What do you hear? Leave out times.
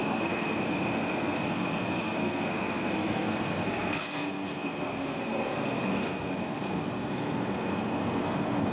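Steady mechanical whir from a power transformer's cooling equipment.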